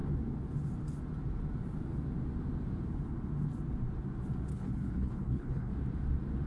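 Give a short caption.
Steady low rumble of a car's tyres and engine heard from inside the cabin while driving along a highway.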